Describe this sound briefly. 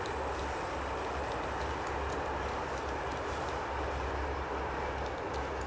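Steady low rumble and hiss of a moving train carriage heard from inside, with occasional faint ticks.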